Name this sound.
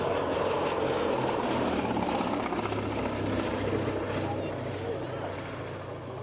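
aircraft engine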